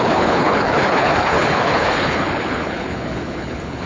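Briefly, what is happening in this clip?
Small waves breaking and washing up a sandy beach. The surf swells and fades in three long surges, with short quieter lulls between them.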